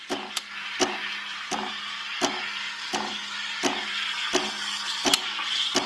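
Espresso machine steam wand hissing steadily as it froths milk in a stainless steel pitcher, over a low steady hum, with a sharp tick or pop about every two-thirds of a second.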